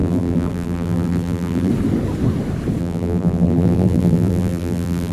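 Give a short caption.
Car driving through muddy floodwater on the road.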